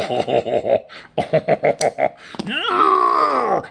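A man laughing hard in quick bursts, then a long drawn-out wordless vocal sound with a wavering pitch near the end.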